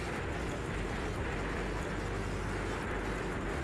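Freight train of covered wagons passing close by on a steel truss bridge: a steady low rumble and rattle of wheels on rails that holds level throughout.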